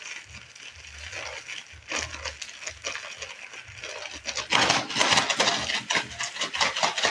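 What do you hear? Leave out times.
Plastic zip-top bag crinkling and crackling, with slime squelching inside, as the bag is squeezed and shaken by hand to work activator into sticky slime.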